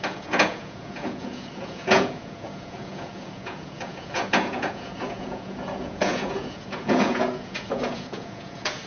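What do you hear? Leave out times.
Screwdriver work and handling on the sheet-metal side panel of a laboratory water still as its screws are taken out.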